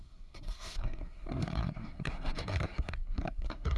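Irregular scraping and rustling close on the microphone, with several sharp knocks, loudest in the second half: handling noise from the hand-held camera.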